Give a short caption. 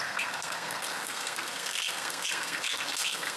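Eggs frying in oil in a small square pan on a gas burner, sizzling and crackling.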